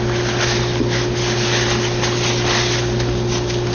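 Paper napkin rubbing and rustling against the mouth in soft, uneven strokes, over a steady low electrical hum, with a small click about a second in.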